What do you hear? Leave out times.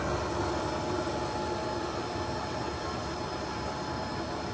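Topwell vertical turret milling machine's spindle running steadily at its maximum variable speed: an even, smooth whir with no abnormal noise, a sign of a machine in good running order.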